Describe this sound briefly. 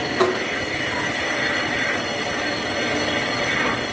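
Metal lathe turning a brake disc, the cutting tool shaving the spinning part and giving a steady whine of several high tones over a running hum.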